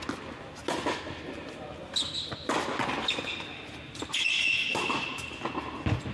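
Tennis rally on an indoor hard court: sharp pops of a tennis ball struck by rackets and bouncing, roughly every one to two seconds, with a couple of brief high squeaks. The hits ring on in the large hall.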